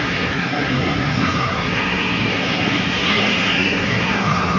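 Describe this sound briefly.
Steady low rumble of vehicles, with a faint tune of held notes changing pitch over it.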